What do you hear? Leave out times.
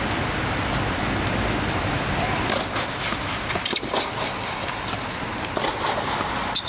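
Tennis rally on an indoor hard court.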